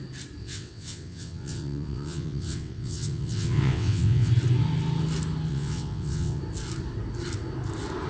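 Shavette razor with a Japanese-steel Euromax blade scraping through lathered stubble in short crackling strokes, about three a second, with a low hum underneath.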